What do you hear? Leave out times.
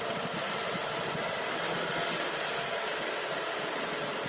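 Deutz-Fahr 7250 TTV tractor's six-cylinder diesel engine running under load as it pulls a plough through the soil, its pitch drifting gently up and down.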